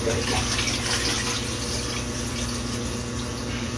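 Water running and draining into a stainless steel kitchen sink as a rinsed fish is drained in a large steel bowl, a steady trickle and splash.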